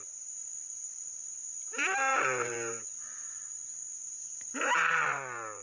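Rusa deer stag screaming while being eaten alive by a Komodo dragon: repeated distressed calls about every two and a half seconds, each about a second long and falling slightly in pitch. A steady high hiss runs underneath.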